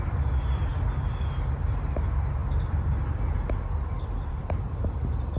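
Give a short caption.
Insects calling: one steady, high-pitched trill.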